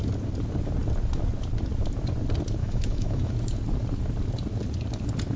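Wood fire crackling in a fireplace: irregular sharp pops and snaps over a steady low rumble of the burning fire.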